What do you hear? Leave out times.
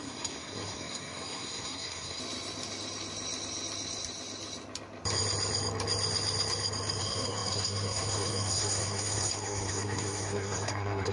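A motor-driven workshop machine running with a steady low hum and rattle.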